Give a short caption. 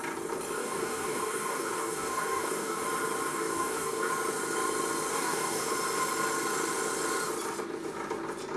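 A small electric power tool running steadily, with a constant hum and a rasping cut as it works balsa wood.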